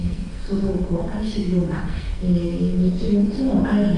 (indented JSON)
{
  "title": "yokohama, kaat theatre, public interview",
  "date": "2011-07-01 12:21:00",
  "description": "Inside the big studio of the KAAT Theatre (Kanagawa Arts Theater). A female japanese translator translating the answers of french choreographer and dancer Fabien Prioville after a show of his solo performance Jailbreak Mind.\ninternational city scapes - topographic field recordings and social ambiences",
  "latitude": "35.45",
  "longitude": "139.65",
  "altitude": "19",
  "timezone": "Asia/Tokyo"
}